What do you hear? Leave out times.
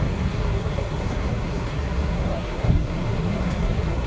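Steady cockpit noise of a Boeing 737-800 taxiing: its CFM56 engines at idle and the cockpit's fan and air-conditioning hum, with a low drone throughout.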